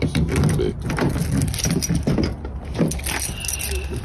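Irregular clicks and light rattles, about six over a few seconds, over a low steady hum.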